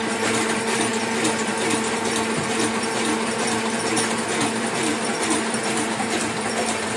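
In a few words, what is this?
printing press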